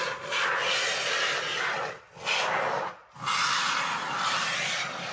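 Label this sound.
spray foam can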